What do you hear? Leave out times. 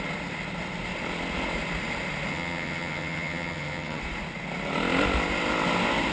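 Off-road vehicle engine running over a rough trail, with many sharp knocks and jolts.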